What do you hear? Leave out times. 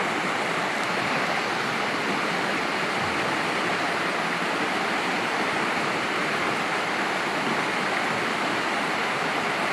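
Steady, unbroken rushing of running water.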